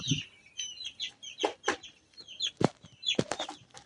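Baby chicks peeping faintly, with short high cheeps scattered throughout, alongside a few light knocks.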